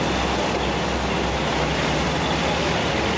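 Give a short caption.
Steady low drone of a river tour boat's engine under way, under a constant loud rushing noise of water wash.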